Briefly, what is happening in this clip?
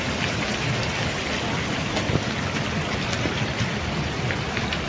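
Steady rain falling, an even hiss with scattered faint ticks.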